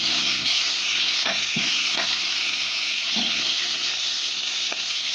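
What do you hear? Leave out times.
Meat strips frying in hot oil in a pan, a steady loud sizzle, with scattered light clicks and scrapes from a perforated metal skimmer stirring them.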